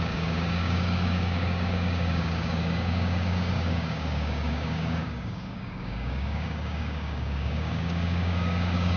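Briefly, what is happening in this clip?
Ballast unloading train's heavy engine running steadily, its speed stepping up and down several times.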